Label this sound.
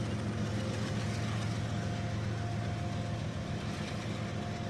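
diesel locomotive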